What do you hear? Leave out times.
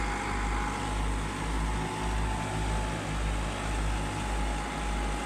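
Massey Ferguson 385 tractor's diesel engine running steadily under load, driving a grain thresher, with the thresher whirring over the engine's low, even pulse and a steady high whine above it.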